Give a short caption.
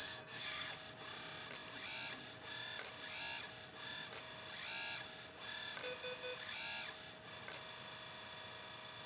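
Kabolite K350 1:14 radio-controlled hydraulic excavator running.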